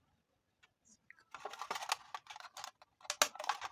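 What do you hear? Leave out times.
A steel pin pricking and scraping through the thin aluminium wall of a beer can, giving quick irregular clicks and scratchy ticks, with the can's thin metal crinkling as it is handled.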